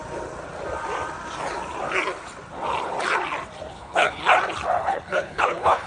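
Street dogs fighting, barking and yelping, with a rapid run of short, loud yelps and barks in the second half.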